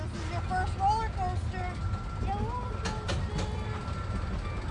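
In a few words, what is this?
roller coaster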